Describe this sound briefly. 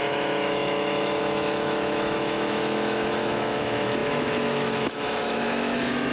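2023 Yamaha MT-10's crossplane inline-four engine under way, its pitch rising and falling with the throttle, with four brief dips in the sound. Steady wind rush runs underneath.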